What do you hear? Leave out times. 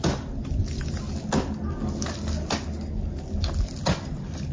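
Ice axe picks and crampon front points striking and biting into thin ice: irregular sharp taps and cracks, some louder than others, over a low rumble.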